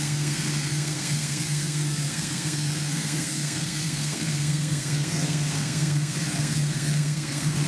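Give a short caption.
Beef short ribs searing in a hot stainless steel frying pan: a steady sizzle over a steady low hum, with a few light clicks as tongs turn the pieces.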